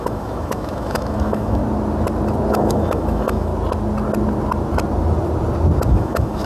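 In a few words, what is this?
ice tapping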